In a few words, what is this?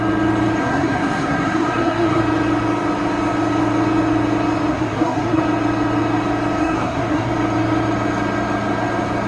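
crane hoist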